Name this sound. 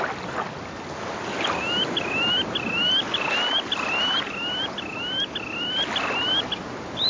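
waves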